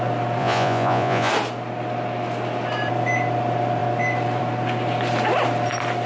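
Steady electrical hum of a running kitchen appliance, with a sharp click about a second in and a lighter click near the end.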